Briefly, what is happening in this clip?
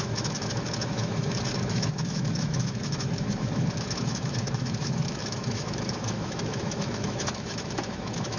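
Single-engine Cessna's piston engine and propeller running in a steady low drone, heard inside the cockpit as the plane rolls along the runway and turns off.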